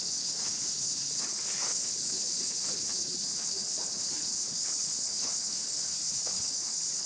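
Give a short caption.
A steady, high-pitched drone of calling insects, with faint scattered clicks beneath it.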